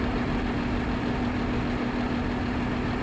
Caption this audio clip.
heater blowing 01
I recorded a heater. Could work for any sort of fan though.